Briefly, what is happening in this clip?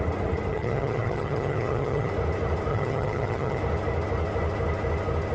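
EMD two-stroke locomotive diesel engine running steadily after startup, heard close at its open valve covers: an even rhythmic beat with a steady high whine over it.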